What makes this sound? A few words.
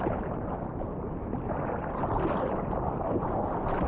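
ocean surf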